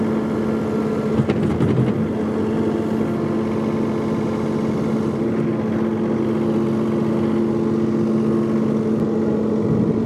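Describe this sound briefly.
John Deere 3046R compact tractor's three-cylinder diesel engine running at a steady speed while the loader moves snow.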